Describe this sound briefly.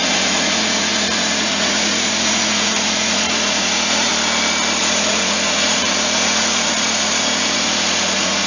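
Wood-Mizer LT15 portable band sawmill running, with a steady drone from its engine and spinning band blade as the saw head travels toward the log.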